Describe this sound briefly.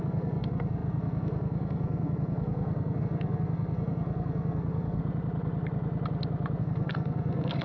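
Off-road vehicle's engine idling steadily.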